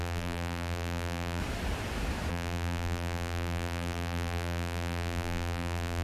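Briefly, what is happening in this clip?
Steady, unbroken rushing of a waterfall, an even wash of noise with a deep low rumble and no changes.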